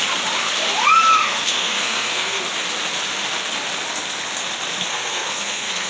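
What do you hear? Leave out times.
Heavy monsoon rain falling steadily.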